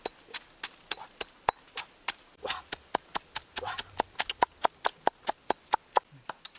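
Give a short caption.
Stone pestle pounding red chilies and salt in a stone mortar.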